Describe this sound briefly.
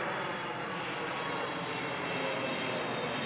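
Boeing 777 freighter's twin GE90 turbofan engines on landing approach, the jet noise growing steadily louder as the aircraft comes in low overhead. A steady fan whine runs through the rushing noise, with a sweeping, phasing quality as it nears.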